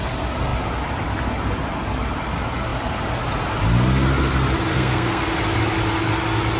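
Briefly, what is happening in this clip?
The BMW 750i's 4.4-litre twin-turbo V8 running with the hood open: a steady mechanical hum with a held tone.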